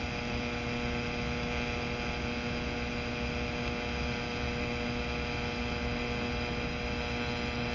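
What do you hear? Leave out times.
TIG welding arc on steel, a steady electric hum with a hiss, holding unchanged without a break.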